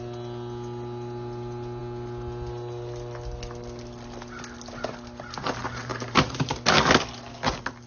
Soundscapes > Other
Winter Walk
Walk through rocks and snow to a dripping icicle and large transformer
winter, field-recording, ice